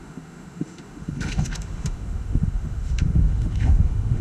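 Water splashing in a small glass aquarium as a hand grabs a fish inside it and lifts it out, with a few short sharp splashes and drips starting about one and a half seconds in.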